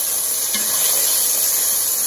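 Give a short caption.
Turmeric-coated chicken pieces sizzling steadily in hot olive oil in a skillet during searing, with a few light clicks of metal tongs against the pan as pieces are lifted out.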